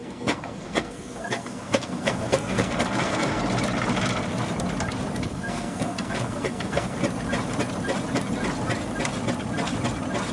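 Fowler steam ploughing engine at work: a steady hiss of steam with mechanical running noise and many sharp, irregular clicks and knocks, growing louder about one and a half seconds in.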